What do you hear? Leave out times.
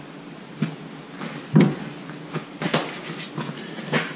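Scattered knocks and clicks of objects being handled on a wooden workbench, about six in all.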